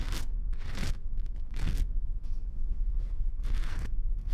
Soundscapes > Other
nails scratching green side of sponge to imitate hair brushing